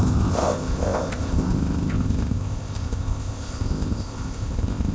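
ATV engine running under way on a dirt trail, heard close from the rider's seat, its note shifting up and down as the throttle is worked.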